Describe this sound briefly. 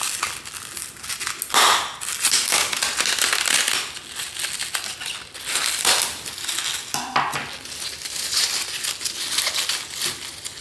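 A rubber balloon filled with foam beads being cut open with scissors and squeezed out.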